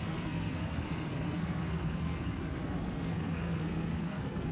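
Loud, steady jet aircraft noise: an even rush with a constant low hum underneath.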